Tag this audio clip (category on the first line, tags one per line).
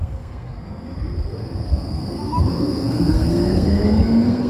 Soundscapes > Urban
streetcar
tram